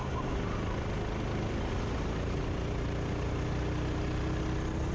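Sodi RT8 rental kart's four-stroke engine running under throttle, its pitch climbing slowly through the second half, over a steady rush of noise.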